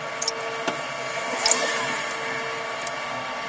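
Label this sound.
safety razor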